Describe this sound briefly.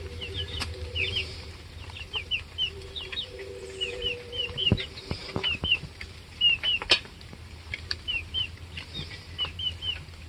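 Chickens peeping and chirping faintly.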